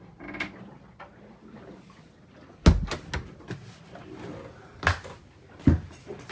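A few sharp knocks and thuds, the loudest about two and a half seconds in and two more near the end, with lighter clicks and rustling between: bumps and handling noise while moving through a boat's cabin.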